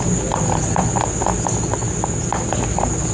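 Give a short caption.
Rabbit chewing dry pellet food.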